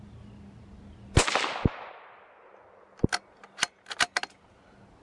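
A single rifle shot with a ringing echo that fades away over about a second, followed shortly by a lighter knock. About two seconds after the shot comes a quick run of sharp clicks.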